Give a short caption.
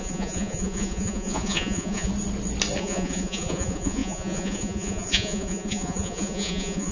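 Crickets chirping in a steady, high, rapidly pulsing trill throughout, over faint soft clicks and squelches of a hand mixing rice and gravy on a plate and of chewing.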